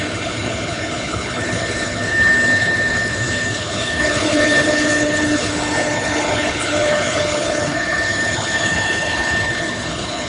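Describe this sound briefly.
CNC router cutting a wood panel held down on its vacuum table, with the KVF 250 m³ vacuum pump running: a steady machine whine with a high tone throughout and a lower tone that swells louder now and then as the cutter works.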